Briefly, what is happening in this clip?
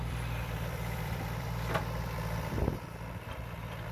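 Sumitomo S160 excavator's diesel engine running steadily while its ditching bucket digs through wet mud. A few sharp knocks stand out.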